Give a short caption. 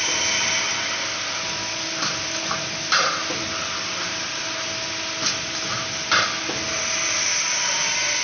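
CNC hydraulic tube-punching machine at work.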